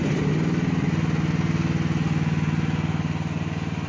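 The micro excavator's small carbureted gasoline engine running steadily just after catching on the key.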